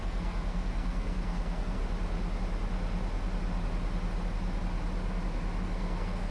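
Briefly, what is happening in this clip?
Steady low drone of a large engine running at an even, unchanging speed.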